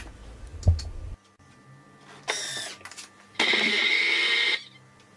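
Thermomix food processor's motor running in two short bursts, a brief one and then a louder one about a second long, as it kneads bread dough.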